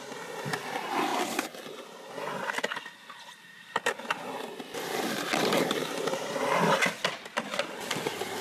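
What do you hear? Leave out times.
Skateboard wheels rolling on the concrete walls of a skate bowl, the rolling sound swelling and fading as the rider carves up and down, broken by a dozen or so sharp clacks of the board and trucks hitting the concrete.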